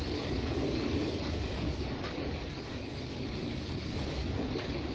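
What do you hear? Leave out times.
Freight train of loaded open coal wagons rolling past with a steady clatter of wheels on the rails.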